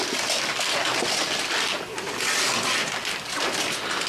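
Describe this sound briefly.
Gift wrapping paper being torn and crumpled by hand as presents are unwrapped, a string of irregular rustles and crackles.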